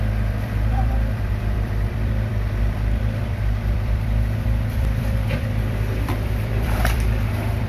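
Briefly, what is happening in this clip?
Komatsu PC45 mini excavator's diesel engine running steadily while the boom lifts a slung concrete drain section, with a few sharp knocks here and there.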